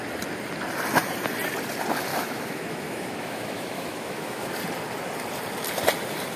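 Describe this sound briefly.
Steady outdoor rush of river water and wind.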